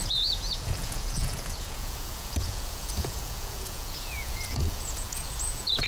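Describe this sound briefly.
Birds chirp against a low background.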